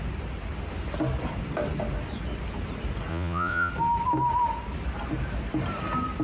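A few short whistled notes: one rising, then one wavering note held for under a second, and another near the end. Under them are faint knocks as rubber V-belts are worked onto the lathe's pulleys by hand.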